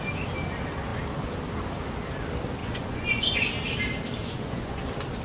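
Small songbirds chirping faintly over low background noise, with a brief, louder burst of twittering notes about three seconds in.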